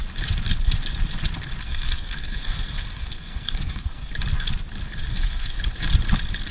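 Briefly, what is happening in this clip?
Mountain bike riding fast down a dirt forest trail: tyres rumbling over the ground, the bike rattling and thudding over bumps, with wind noise on the microphone.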